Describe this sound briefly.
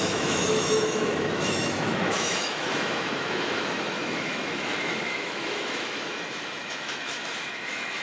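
Double-stack intermodal container train rolling past on well cars, its steel wheels squealing in several steady high-pitched tones over the rolling rumble.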